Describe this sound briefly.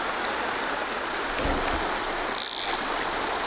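Fast river riffle rushing steadily over rocks.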